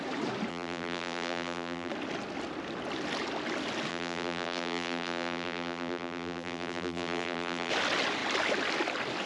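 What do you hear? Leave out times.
Small sea waves lapping and washing against rocks at the water's edge.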